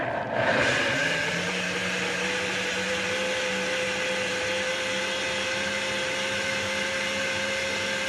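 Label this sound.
blender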